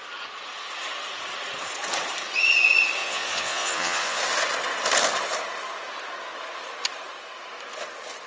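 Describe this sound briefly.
Downhill speed-down kart rolling fast on asphalt: a continuous rushing rumble of its wheels, with a few short high-pitched squeals from the wheels.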